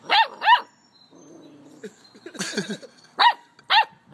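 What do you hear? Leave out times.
A puppy barking in short, high-pitched yaps.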